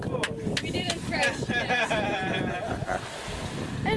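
Wind buffeting the microphone over the running Yamaha Enduro two-stroke outboard of a small wooden boat at sea, with people's voices heard over it in the middle.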